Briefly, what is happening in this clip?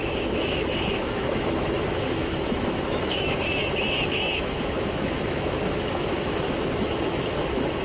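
Steady rush of flowing water, with birds chirping in short bursts several times over it.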